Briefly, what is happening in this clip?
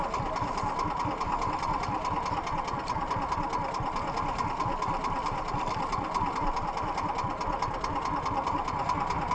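Engine of a motorized outrigger fishing boat running steadily under way, a fast even chugging with no change in speed.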